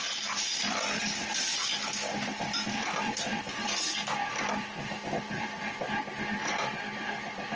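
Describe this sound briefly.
Electric coin sorter running: a steady motor hum under a rapid, dense clatter of coins being counted and dropped into the tubes.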